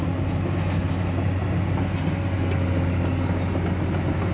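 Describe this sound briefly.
Komatsu PC200 hydraulic excavator's diesel engine idling steadily.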